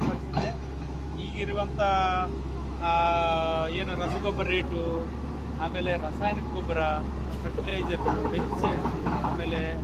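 A Tata Hitachi crawler excavator's diesel engine running steadily as a low hum behind a man talking.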